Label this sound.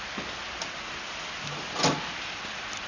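door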